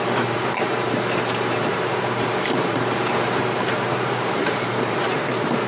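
A few light plastic clicks and taps as a cable is pushed back into place inside an Apple AirPort Extreme router, the clearest about a second in, over a steady low hum.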